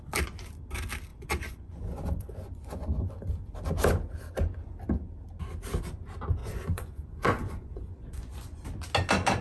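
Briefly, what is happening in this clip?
Kitchen prep sounds.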